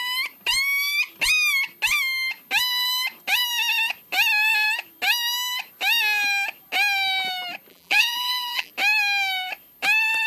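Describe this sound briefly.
A puppy crying over and over in distress while trapped in a bicycle wheel.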